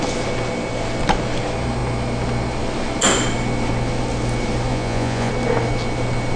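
Steady low hum of a restaurant kitchen's fan or ventilation, with a few sharp clinks of dishes or utensils, the loudest about three seconds in.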